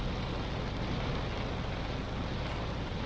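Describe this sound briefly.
Car driving in heavy rain: a steady hiss of rain and tyre spray over low engine and road rumble.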